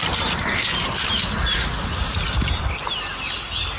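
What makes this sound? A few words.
animal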